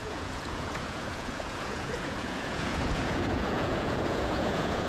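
Ocean surf washing and breaking over rocks close by, a steady wash that grows louder about three seconds in as a wave comes in.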